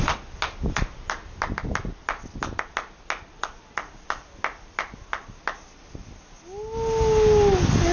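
Hand claps, a rapid run of about three to four sharp claps a second for several seconds. Near the end, a person's long drawn-out call.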